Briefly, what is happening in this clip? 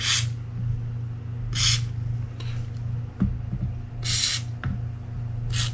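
Aerosol spray hissing through a straw nozzle onto the screws of a fishing reel's side plate: many short puffs.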